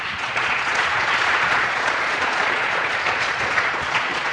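Audience applauding, starting abruptly and holding steady.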